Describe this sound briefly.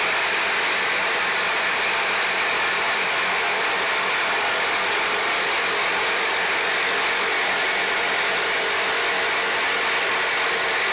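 Two cordless reciprocating saws with carbide-tipped blades running flat out, sawing through 2-inch schedule 304 stainless steel pipe in a steady, loud grinding rasp. The blades are working hot through the steel.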